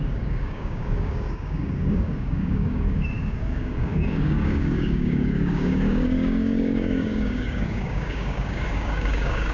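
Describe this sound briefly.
Road traffic: motor vehicles passing along a street, their engines rising and falling in pitch over a steady low rumble.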